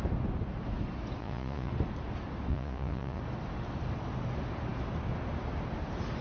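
Steady low rumble of a freight train rolling along the tracks far below, mixed with wind on the microphone.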